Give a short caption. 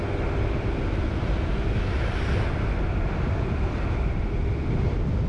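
Steady low rumble of road and wind noise from a car driving at city speed.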